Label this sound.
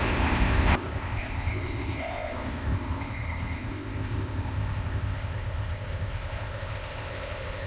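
vehicle engine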